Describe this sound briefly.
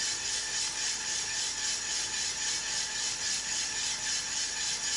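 Aillio Bullet R1 V2 coffee roaster running mid-roast: the drum turns with the beans tumbling inside while the fan runs, a steady mechanical sound with a fine, even pulse.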